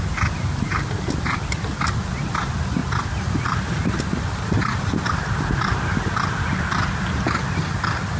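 Hoofbeats of a horse cantering on sand arena footing, about two beats a second, growing louder in the second half as the horse comes closer.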